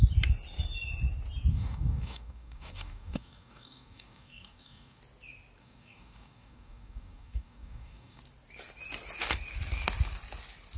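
Rustling and knocking of wooden sticks and string being handled close to the microphone, in two spells at the start and near the end. In the quieter middle, a bird sings a run of short, falling chirps.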